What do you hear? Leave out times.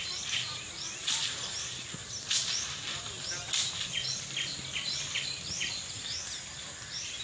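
Outdoor ambience of birds and insects.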